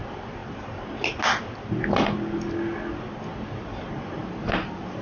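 Four sharp clinks and taps of kitchen utensils against a bowl as seasonings are spooned into a food mixture, the loudest about one and a half seconds in; the one just after rings briefly.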